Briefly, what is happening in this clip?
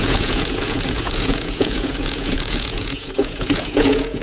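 A bicycle rolling over a loose gravel track.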